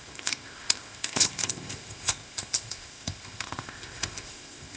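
Small jeweler's screwdriver clicking against a tiny Phillips screw and the metal plate of a cassette deck's transport mechanism as the screw is worked loose: a string of light, irregular ticks, more frequent in the first half.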